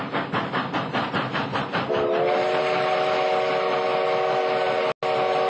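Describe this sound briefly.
Steam locomotive working hard, its exhaust chuffing in fast, even beats.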